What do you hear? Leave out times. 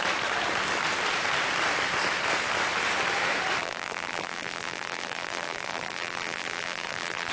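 Audience applauding.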